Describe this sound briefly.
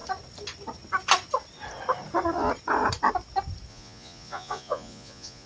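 A flock of four-month-old kienyeji chickens clucking softly as they feed on scattered maize grains, with many short sharp taps of beaks pecking the ground.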